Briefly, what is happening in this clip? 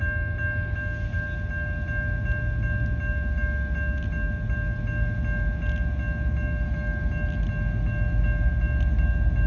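A level-crossing warning bell rings steadily as a freight train's diesel locomotive approaches, its rumble growing louder.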